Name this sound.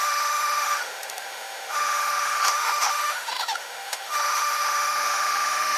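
machine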